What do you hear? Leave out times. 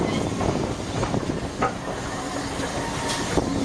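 Heritage train carriage running along the rails.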